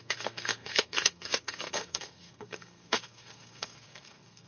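A deck of oracle cards being shuffled by hand: a rapid run of flicking card clicks that thins out after about two seconds into a few scattered clicks.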